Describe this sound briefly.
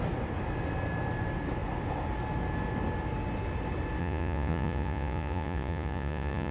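Nankai 7100 series electric train running at speed: the traction motors give a steady whine that edges slowly higher over the continuous rumble of wheels on rail, heard from inside the car.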